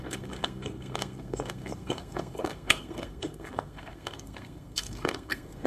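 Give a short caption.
Close-miked chewing of crunchy shredded green papaya salad.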